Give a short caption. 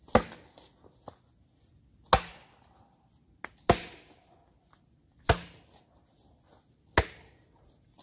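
Hatchet chopping wood.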